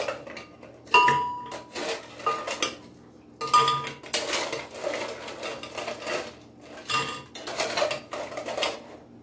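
Metal ice scoop digging into ice cubes in a stainless-steel bucket and tipping them into a blender jar: clattering and clinking of ice on metal in several bursts, some with a brief metallic ring.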